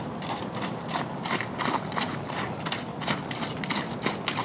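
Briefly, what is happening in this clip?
Horse trotting on muddy grass.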